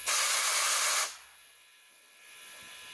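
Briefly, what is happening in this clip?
A Soviet L-class steam locomotive standing with a steady steam hiss.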